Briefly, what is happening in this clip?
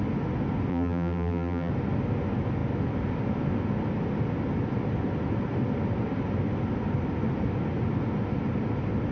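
Steady jet airliner cabin noise from the underwing turbofan engines and rushing airflow, heard inside the cabin at a window seat over the wing: an even, low rumble with faint steady hums above it that holds unchanged throughout.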